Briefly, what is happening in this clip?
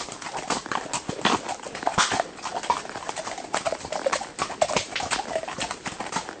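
Horses' hooves striking a rocky trail at a walk: an irregular, unbroken run of sharp clip-clops on stone.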